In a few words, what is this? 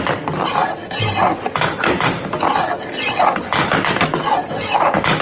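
ladle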